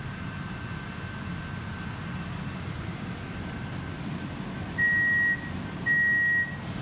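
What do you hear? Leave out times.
Steady low hum inside an X'trapolis 100 electric train carriage standing at a platform.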